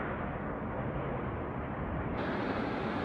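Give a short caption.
Jet airliner engine noise, a steady rumble that grows slowly louder.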